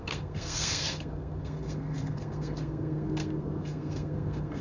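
Trading cards being handled, with light clicks and a short soft swish of a card sliding against others, over a steady low hum. Near the end a foil card-pack wrapper starts to crinkle.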